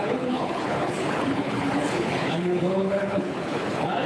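Several people's voices talking indistinctly at once over a steady background din, heard in a large, busy indoor hall.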